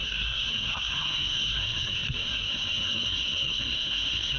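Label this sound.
waterfall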